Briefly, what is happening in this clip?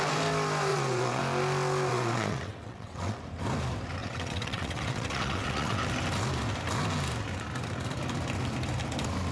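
Drag-racing cars' engines.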